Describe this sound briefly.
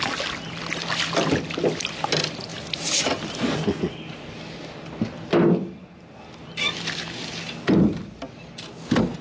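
Knocks, clanks and rattles against a small aluminum jon boat's hull as a white crappie is netted and lifted aboard.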